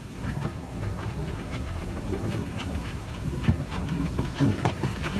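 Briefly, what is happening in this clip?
Small steam tank locomotive No. 1310 moving slowly past at close range: a steady hiss of steam over a low rumble.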